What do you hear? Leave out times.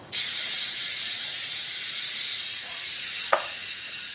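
Cole freehub's pawls ratcheting as the wheel freewheels.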